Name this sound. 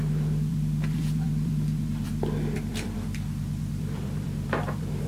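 hum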